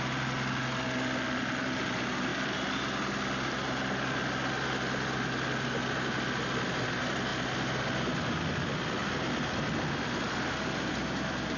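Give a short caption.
Small Kubota compact tractor's diesel engine running steadily under load as it pulls a tillage implement through flooded paddy mud.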